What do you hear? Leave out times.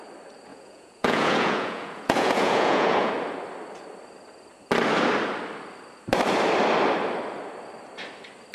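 Insane Asylum consumer fireworks cake firing a long volley of aerial shots.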